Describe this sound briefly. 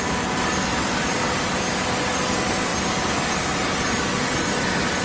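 TCM horizontal hydraulic baler running: a steady mechanical hum with a few faint steady tones and no distinct press strokes.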